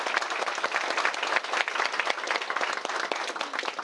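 Audience applauding: many hands clapping together in a dense patter that begins to die away at the very end.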